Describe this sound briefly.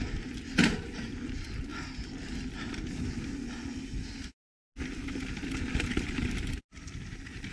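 Lapierre mountain bike ridden along a dirt forest singletrack, heard from a camera on the bike: steady tyre and trail noise with chain and frame rattle and a low wind rumble.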